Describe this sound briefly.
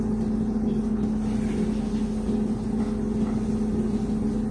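A steady electrical hum, like a running kitchen appliance, goes on throughout.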